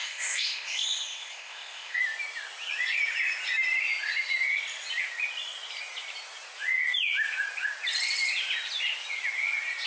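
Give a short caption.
Several small birds chirping and singing in short trills, in three busy clusters with quieter stretches between, over a faint steady hiss.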